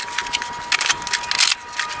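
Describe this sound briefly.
Plastic organizer bins clattering and knocking as they are pushed into the slots of a plywood bin cabinet: a rapid run of sharp clicks and knocks with a thin steady high tone underneath.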